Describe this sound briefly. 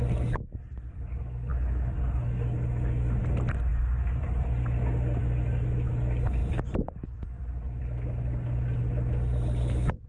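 Kenmore 587.14132102 dishwasher in its wash phase, heard from inside the tub: water from the bottom wash arm sprays and splashes over the dishes and racks over a steady hum from the wash pump motor.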